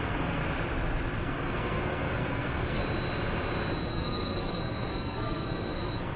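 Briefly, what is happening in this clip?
Four-cylinder diesel engine of a Mercedes-Benz city bus running under load, heard from the driver's cab with road noise.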